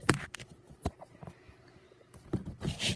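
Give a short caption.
Close handling noise: scraping and rustling mixed with sharp clicks and knocks, in two spells.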